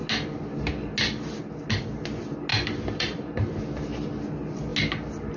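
Plastic rolling pin rolling out yeast dough on a hard stone countertop: about six sharp clicks and knocks at irregular intervals as the pin is worked back and forth.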